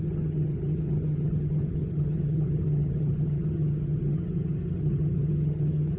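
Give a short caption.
Airbus A319 airliner heard from inside the cabin: a steady, loud low drone of engines and airflow with a constant hum.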